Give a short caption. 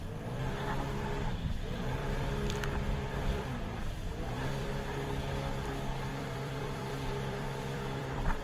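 Sea-Doo personal watercraft engine running at speed, its note dipping and climbing back several times over a constant rush of wind and water.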